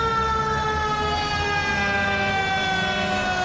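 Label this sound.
siren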